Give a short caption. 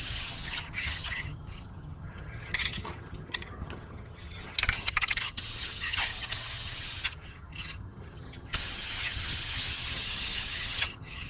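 Aerosol spray can of Duplicolor vinyl and fabric coating hissing in bursts as a coat is sprayed onto a vinyl console. The bursts come on and off several times with short pauses between.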